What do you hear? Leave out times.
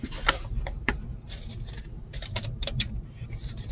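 Scissors cutting through two folded layers of felt, a run of short, irregular snips.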